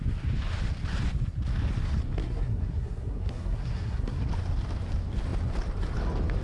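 Heavy wind buffeting on the microphone of a rider moving fast downhill, over the hiss and scrape of edges carving across packed, groomed snow, which swells and fades with each turn.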